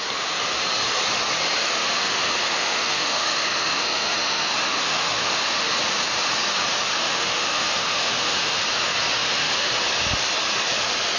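Dyson vacuum cleaner running steadily with a thin high whine, its hose and crevice tool sucking up tiny spilled glass beads.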